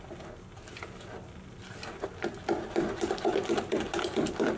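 Silicone spatula beating a thick, wet batter in a stainless steel bowl: quiet scraping at first, then from about two seconds in a fast run of wet slaps and clicks, several a second, growing louder as the beating speeds up.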